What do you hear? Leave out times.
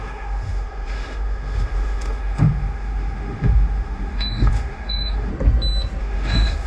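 Dashboard switch clicks and a short chime.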